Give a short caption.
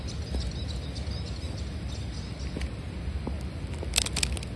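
Wood fire crackling in a steel fire ring.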